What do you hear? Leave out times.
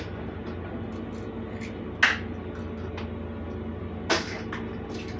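Eggs being cracked against stainless steel mixing bowls.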